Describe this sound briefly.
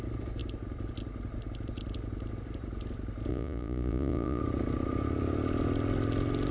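Husqvarna Nuda 900R's parallel-twin engine, heard from on board, running at low road speed and rising in pitch as the bike accelerates.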